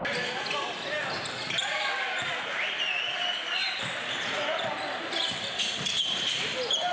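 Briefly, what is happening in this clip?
Game sound in a large gym: many voices from players and spectators talking and calling out, echoing in the hall, with a basketball being dribbled on the hardwood floor.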